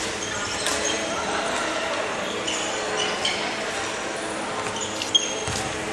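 Sports shoes squeaking and footfalls thudding on a wooden court floor as a badminton player moves about: many short high squeaks and scattered thuds, with one sharp knock a little past five seconds in. Voices murmur underneath in a reverberant hall.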